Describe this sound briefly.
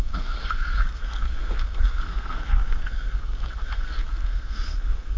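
Muffled lake water sloshing and lapping against a camera held at the water's surface, over a steady low rumble.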